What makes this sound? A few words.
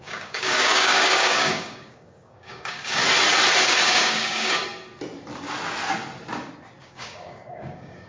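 trowel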